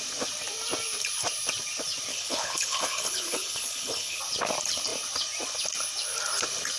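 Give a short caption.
Close-miked eating sounds: wet mouth clicks and chewing, with fingers picking through rice and greens on a banana leaf, giving a string of small sharp clicks and crackles.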